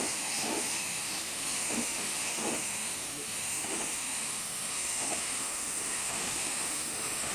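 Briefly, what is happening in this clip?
High-pressure washer lance spraying a water jet against a truck trailer's side panels and wheels: a steady hiss.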